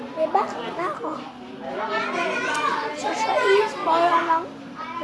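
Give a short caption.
Children's voices chattering and calling out throughout, with a few sharp knocks on the table.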